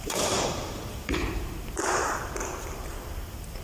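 Badminton racket striking a shuttlecock about a quarter second in: a sharp crack that echoes round the hall. Two fainter taps follow, about one and one and a half seconds later.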